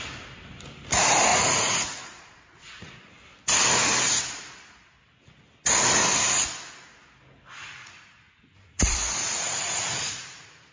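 Compressed-air paint spray gun (DeVilbiss Tekna) hissing in five short blasts of about a second each, one per spray pass, each starting sharply when the trigger is pulled and tailing off when it is released.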